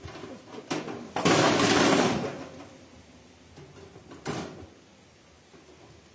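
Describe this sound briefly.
Handling at a charcoal barbecue grill: scattered knocks and clatters of its metal rack and parts.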